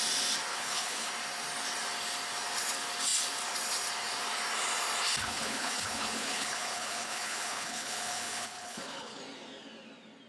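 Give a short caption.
Shop vacuum running steadily through a thin homemade nozzle (a garden hose connector with a quarter-inch hose), sucking sawdust out of a bandsaw's wheel housing, with scattered crackles of debris going up the hose.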